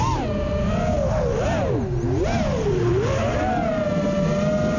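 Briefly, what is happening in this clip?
FPV quadcopter's brushless motors and propellers whining.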